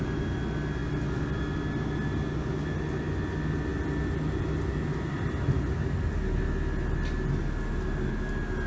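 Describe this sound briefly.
Electric drive whine of a MAN Lion's City Hybrid bus, heard from inside, rising in pitch as the bus pulls away and speeds up, holding steady for a while.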